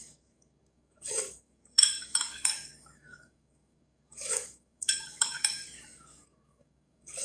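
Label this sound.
spoon stirring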